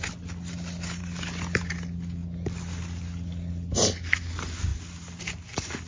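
Small garden digging tool and hand working through dry, clumpy soil to dig up potatoes: scattered crunching and scraping, with one louder scrape about three and a half seconds in. A steady low hum runs underneath and stops shortly after the loud scrape.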